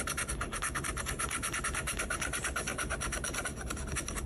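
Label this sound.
scratch-off ticket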